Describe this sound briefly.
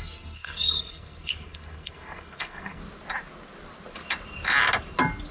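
Fishing tackle being handled in a small boat: scattered clicks, clatter and rustles, louder in a few short bursts, while a bobber is rigged on the line.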